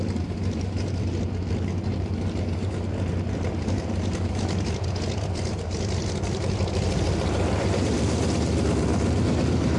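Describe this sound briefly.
Grumman F3F Gulfhawk biplane's radial engine and propeller running steadily.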